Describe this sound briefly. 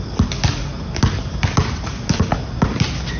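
Basketball being dribbled on a hard court during play: about a dozen sharp bounces at an uneven pace.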